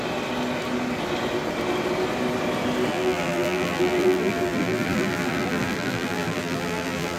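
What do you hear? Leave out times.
Three-rail O-gauge model trains running on the layout: a steady rolling rumble with a low hum.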